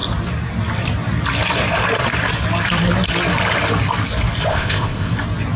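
Water splashing and sloshing as monkeys swim and thrash in a pond, with a busy run of splashes starting about one and a half seconds in.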